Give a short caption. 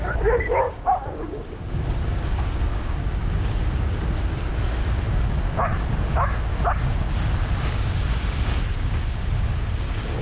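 A dog barking in short, sharp barks.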